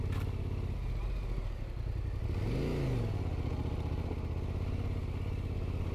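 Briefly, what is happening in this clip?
Motorcycle engine running steadily while riding.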